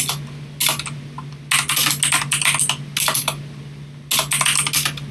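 Computer keyboard typing: quick runs of keystrokes in bursts broken by short pauses, the longest run in the middle, over a steady low hum.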